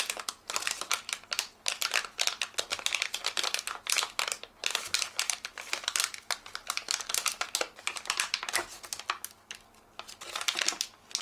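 Metallized anti-static bag crinkling as it is unfolded and opened by hand: a dense, irregular crackle, with short lulls about four and a half and nine and a half seconds in.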